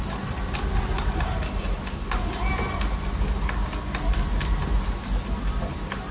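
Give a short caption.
A young rabbit chewing hay: a quick, irregular run of faint crunching clicks as it nibbles and grinds the dry stalks.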